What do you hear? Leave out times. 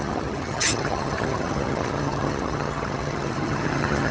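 Steady, fairly quiet wash of sea and wind at a rocky shoreline.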